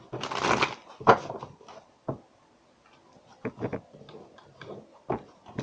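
A deck of tarot cards being shuffled and handled: two short bursts of cards sliding against each other, about half a second in and near the end, with scattered light taps and clicks between.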